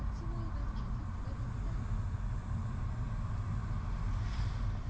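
Car driving along at steady speed: a continuous low road and engine rumble.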